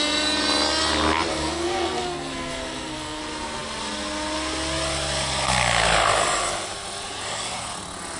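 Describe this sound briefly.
Miniature Aircraft Fury 55 RC helicopter in flight, its OS 50 two-stroke glow engine with Hatori muffler and rotors making a steady whining drone whose pitch wavers up and down.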